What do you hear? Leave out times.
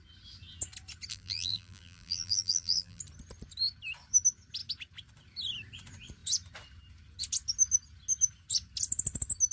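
Male van Hasselt's sunbird (konin) singing: a fast run of high, thin chirps and twittering trills in short phrases with brief pauses, over a steady low background hum.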